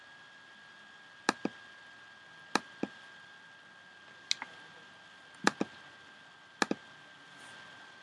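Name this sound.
computer clicks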